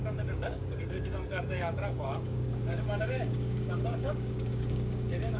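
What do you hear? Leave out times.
Bus engine idling steadily, heard from inside the bus cabin beside the driver's seat.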